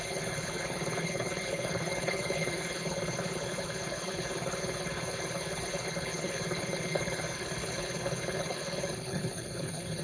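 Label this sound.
machine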